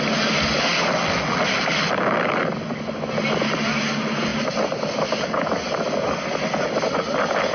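Motorboat under way on open water: a steady engine hum under a constant rush of wind and water, dipping briefly about two and a half seconds in.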